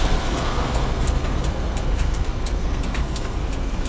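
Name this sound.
turn signal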